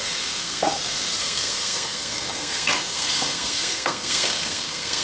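Green chillies fried in oil sizzling steadily in a pan just after tamarind juice has been poured in, while a metal spoon stirs them and clinks against the pan three times.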